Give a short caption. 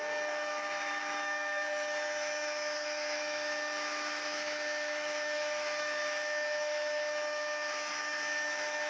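Automatic-tool-change spindle of a CNC router running at a constant speed: a steady high whine of several held tones over a hiss.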